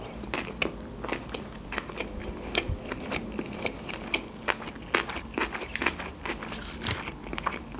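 Close-miked chewing of a mouthful of sushi roll: a run of small wet mouth clicks and crackles, several a second and irregular.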